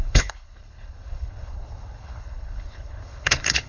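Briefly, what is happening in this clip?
Two shots from a .25-calibre Umarex Gauntlet PCP air rifle, each a sharp crack.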